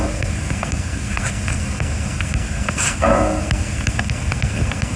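Stylus tip tapping and clicking on an iPad's glass screen during handwriting: a dozen or so sharp little taps at an irregular pace, a few per second, faint overall.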